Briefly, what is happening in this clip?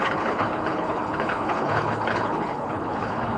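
Cab interior of a SOR NB 12 city bus on the move.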